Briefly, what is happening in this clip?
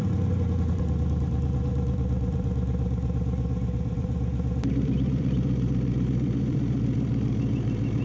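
2019 Ford Mustang GT's 5.0-litre V8 starting up with a flare that settles into a steady idle through an Armytrix valved cat-back exhaust.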